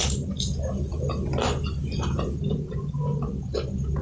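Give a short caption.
Close-up eating sounds of fried noodles: wet slurping and chewing with small mouth clicks.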